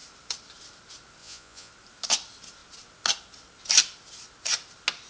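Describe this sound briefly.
A metal spoon stirring dry flour mix in a wooden bowl: irregular short scrapes and taps of the spoon against the wood.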